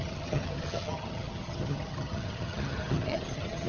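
Car engine idling, a steady low rumble, with a short low thump near the end.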